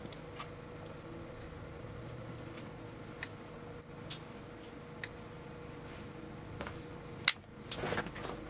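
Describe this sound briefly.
Scattered clicks and knocks from hands working a UNI-T UT90A multimeter's rotary selector and test setup.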